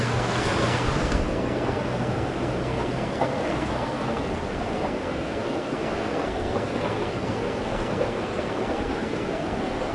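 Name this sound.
stream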